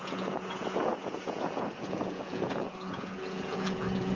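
Steady engine hum of a cable vehicle ferry under way, with rough wind-like noise over it. About three seconds in, the noise drops away and a smoother, steadier hum remains.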